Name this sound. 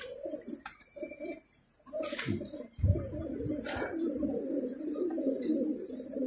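pigeon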